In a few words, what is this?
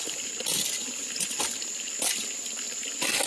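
knocks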